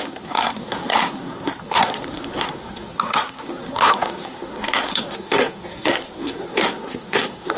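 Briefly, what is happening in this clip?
Lumps of chalk coated in thick wet paste being bitten and chewed close to the microphone.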